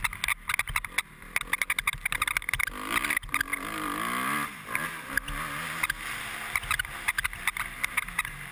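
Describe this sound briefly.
2013 Honda CRF250R's four-stroke single-cylinder engine revving up and down as it is ridden hard around a motocross track, its pitch rising and falling over and over, heard from a helmet-mounted camera. Frequent sharp clicks and squeaks from the rider's helmet visor, which squeaks every time the bike hits a bump.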